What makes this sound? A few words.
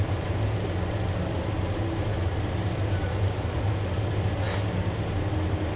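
hum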